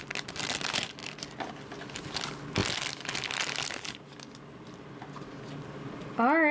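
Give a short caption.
A black foil blind bag being handled, crinkled and torn open, with dense, irregular crackling and rustling throughout.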